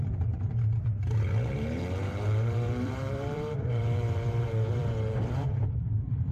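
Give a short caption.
A demolition derby car's engine revving hard and easing off, heard from inside its stripped-out cabin.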